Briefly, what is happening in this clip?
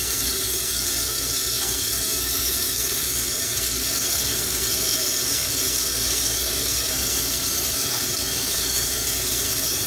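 Lampworking bench torch burning with a steady hiss.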